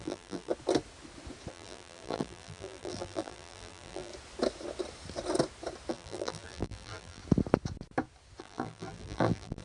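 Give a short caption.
Hands working inside the compartment under a truck camper's dinette table, handling a flexible plastic duct hose and the parts around it.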